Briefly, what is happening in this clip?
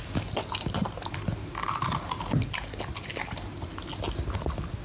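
A Staffordshire Bull Terrier biting and chewing a stick of raw celery: irregular crisp crunches.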